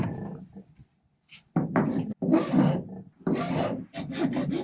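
A hand tool scraping and filing along the edge of a white plastic panel in repeated rasping strokes. The strokes start about two seconds in and settle into a quick, even run of about five or six a second near the end.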